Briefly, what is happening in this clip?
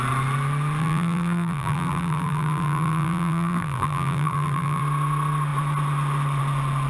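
Motorcycle engine heard from the saddle, accelerating through the gears.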